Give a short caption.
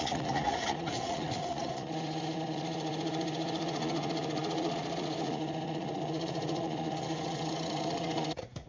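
Wood lathe running with a walnut bowl spinning on it, first with a bowl gouge cutting the outside to true up the warp left from drying.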